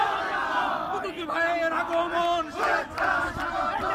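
A marching crowd of men shouting Bengali political slogans together, loud chanted voices rising and falling over the general noise of the crowd.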